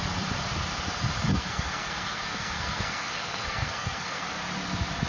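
Car engine idling with a steady low hum, with a few irregular low thumps, the strongest about one and a half seconds in.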